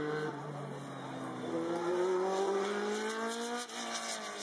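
Race car engine accelerating hard: the revs climb for about two seconds, drop sharply at a gear change about four seconds in, then start climbing again.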